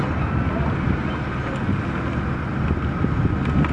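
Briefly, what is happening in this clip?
Diesel engine of a Caterpillar tracked excavator running steadily under load as it digs in shallow water, with wind buffeting the microphone.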